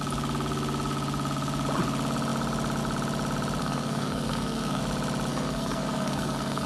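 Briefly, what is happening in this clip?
Homemade Stirling engine running steadily, turning a small alternator that powers a small electric motor held in the hand.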